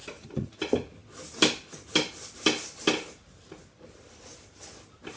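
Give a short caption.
Hand rubbing and pressing along a freshly glued edging strip (lipping) on a kitchen worktop edge, to keep it stuck down with no air gaps.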